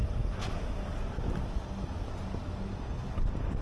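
Wind buffeting the microphone, a steady low rumble over faint outdoor ambience.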